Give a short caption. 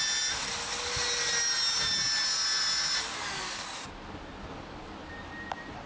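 Electric power driver spinning a socket on the nuts of a car alternator's rectifier assembly.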